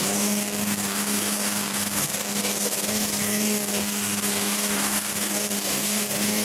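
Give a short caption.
Makita cordless string trimmer running steadily with a motor hum, its nylon cutting line whipping through grass, the pitch dipping briefly a few times.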